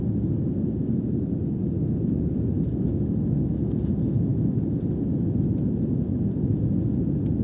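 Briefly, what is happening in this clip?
Jet airliner in flight heard from inside the cabin: a steady, deep rumble of engines and airflow that does not change.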